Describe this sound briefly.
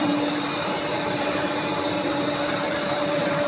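Woodworking shop machinery running steadily.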